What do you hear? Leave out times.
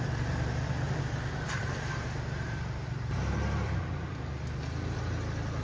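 Pickup truck engine running as the truck pulls away from the curb and drives off.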